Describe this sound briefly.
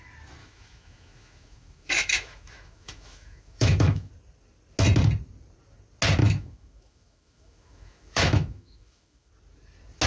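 Boiled bael fruit with its hard woody shell being knocked against a wooden block to crack it open.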